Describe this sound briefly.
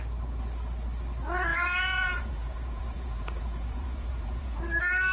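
Cats meowing.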